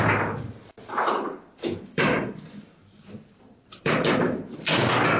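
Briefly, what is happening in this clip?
Table football (foosball) in play: clusters of sharp knocks and clacks as the figures on the rods strike the ball and the ball rebounds off the table walls.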